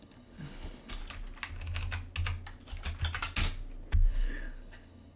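Typing on a computer keyboard: a quick run of keystroke clicks from about half a second in until about four and a half seconds in, with a heavier thump about four seconds in.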